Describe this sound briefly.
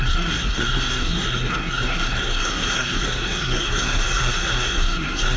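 Steady low rumble of a car driving along a town road: engine and road noise.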